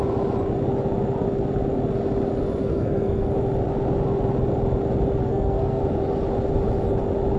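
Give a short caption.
Steady low rushing of river water running over rapids, with a steady hum through it.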